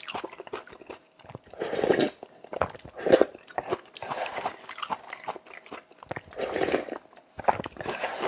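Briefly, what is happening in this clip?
Close-miked eating of spicy kimchi cup ramen: repeated slurps of noodles and broth with chewing between them, and a few louder slurps spread through.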